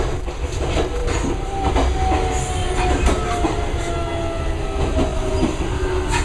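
Inside a JR 383-series limited express car rolling at low speed: a steady low rumble, with the wheels clicking over rail joints and points and a faint whine that falls slowly in pitch as the train slows to arrive.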